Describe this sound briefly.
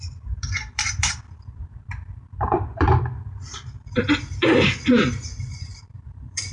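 Wire whisk stirring milk and cream in a metal saucepan.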